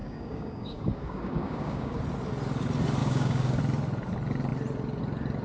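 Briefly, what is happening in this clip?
A motor vehicle passes close by.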